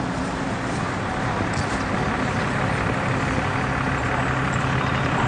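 A vehicle engine running steadily with a low hum over steady outdoor background noise; the hum grows a little stronger about halfway through.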